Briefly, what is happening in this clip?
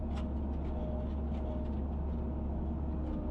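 Skid loader engine running steadily under load, heard from the cab, with whining tones that rise and fall as the loader works a bucket of shale.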